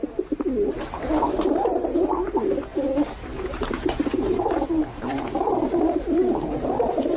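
Rock pigeons cooing, a continuous, wavering, throaty cooing with many short clicks mixed in.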